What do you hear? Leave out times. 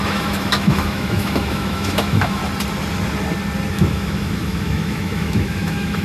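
Steady low hum of an airliner cabin at the gate, with a few scattered knocks and clicks from passengers settling in.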